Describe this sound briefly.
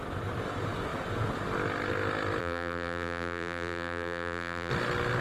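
Yamaha Sniper MX 135's single-cylinder engine, running a power-pipe exhaust and geared 14-39, accelerating hard through the gears.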